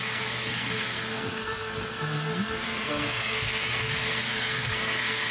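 Oxygen hissing steadily into a high-altitude pressure suit and its helmet as the regulator valve is opened to pressurise the suit; the hiss grows louder about three seconds in.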